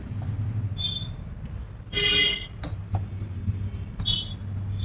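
Low steady hum with a few short, high-pitched squeaks and faint clicks; the loudest squeak comes a little past the middle.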